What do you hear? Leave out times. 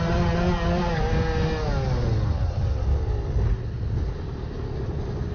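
Go-ped scooter's small two-stroke engine running under the rider, its revs wavering quickly with the throttle.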